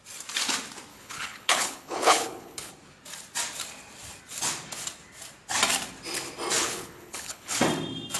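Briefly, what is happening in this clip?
Repeated scraping strokes of a tool dragging through damp sand, spreading and levelling the sand mortar bed for floor tiles.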